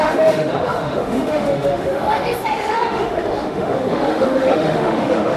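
Background chatter of several people talking over one another, with no clear single voice.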